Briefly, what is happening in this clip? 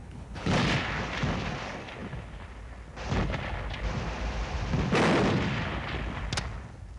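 Battle sounds of a mock city attack.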